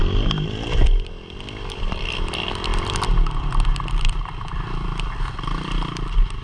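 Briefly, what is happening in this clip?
A pit bike's small single-cylinder engine revving hard.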